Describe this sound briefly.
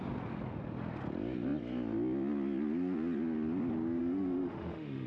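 2023 motocross bike engine revving hard under riding, its pitch climbing and dropping again and again as the rider opens and shuts the throttle through the gears, recorded close up from the rider's helmet.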